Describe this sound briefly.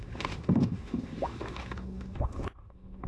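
Lake water splashing and sloshing as a smallmouth bass is lowered into it by hand and released.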